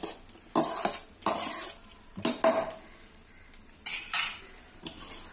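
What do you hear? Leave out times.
A steel spoon scraping and clinking against a stainless-steel bowl and pot as cooked rice is tipped out and spread, layering the rice over the chicken for biryani.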